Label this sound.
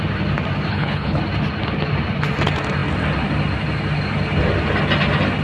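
diesel engine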